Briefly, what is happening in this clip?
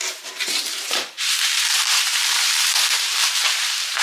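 Cardboard packaging handled and opened: flaps scraping and an inner box sliding out.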